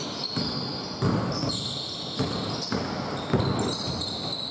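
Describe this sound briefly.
Basketball bouncing on a hardwood gym floor during play, with sharp thuds, along with short high squeaks of sneakers on the court that start and stop several times.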